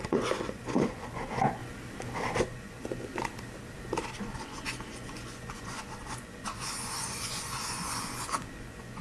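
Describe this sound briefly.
Fingertips and fingernails tapping quickly and lightly on small black cardboard boxes.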